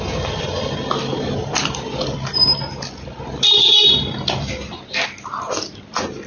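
Close-miked chewing and wet mouth sounds of a person eating mutton curry by hand, with quick clicks of lips and fingers in the second half. About three and a half seconds in, a brief loud high-pitched tone sounds for about half a second. A low hum under the first part stops about four and a half seconds in.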